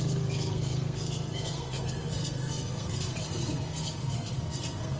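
Outdoor ambience: short high chirps repeating a few times a second over a steady low hum.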